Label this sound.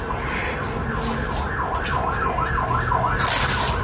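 siren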